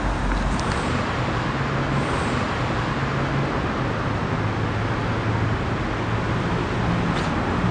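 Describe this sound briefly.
Street traffic noise with a steady low engine hum from a vehicle idling, and a few brief high squeaks.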